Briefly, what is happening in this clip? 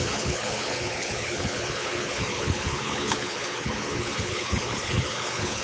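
Steady mechanical hum with a rushing noise, like a running fan, broken by scattered soft low bumps.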